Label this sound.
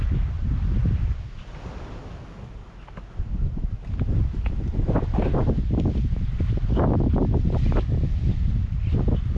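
wind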